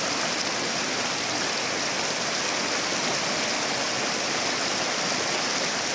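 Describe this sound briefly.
Shallow rocky river rushing over stones in white-water rapids, a steady, loud wash of water.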